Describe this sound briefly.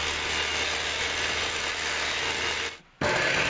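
Makita 5806 circular saw, mounted upside down as a table saw, running at speed while its blade cuts through laminated board.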